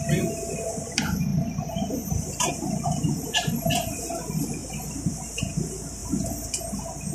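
City bus idling at a stop, heard from inside near the door: an uneven low engine rumble under a steady hiss, with a few sharp clicks in the first half.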